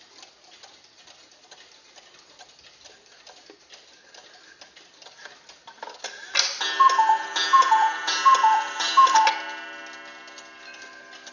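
Mechanical Black Forest chalet cuckoo clock ticking steadily. Then, with its minute hand pushed round by hand, the cuckoo calls four times, each a falling two-note call over the hiss of the bellows, leaving ringing tones that fade away.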